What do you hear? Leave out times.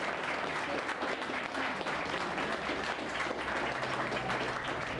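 Crowd applauding.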